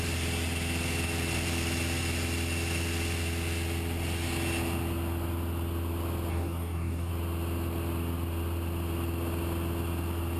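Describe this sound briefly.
Piper Warrior's four-cylinder Lycoming engine and propeller at takeoff power, heard from inside the cabin as a loud, steady drone through the takeoff roll and climb-out.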